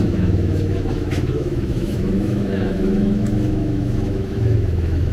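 A motor vehicle's engine running at a steady low pitch, growing a little louder near the end.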